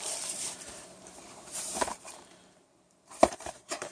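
Cardboard trading-card blaster box being handled: a fading rustle, a soft tap about two seconds in, then a sharp click and a few lighter taps near the end.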